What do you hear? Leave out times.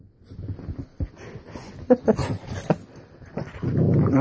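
Two puppies play-fighting over a bone.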